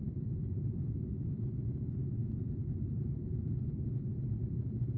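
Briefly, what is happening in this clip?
Steady cabin noise inside an Airbus A330-300 airliner in flight: a constant low rumble of the engines and the airflow past the fuselage.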